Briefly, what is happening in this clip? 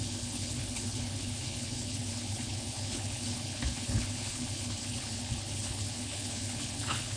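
Diced meat sizzling steadily in a hot nonstick frying pan over a steady low hum.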